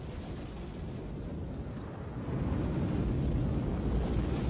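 Rocket engines firing at liftoff: a dense, steady noise, heaviest in the low end, that grows louder about two and a half seconds in.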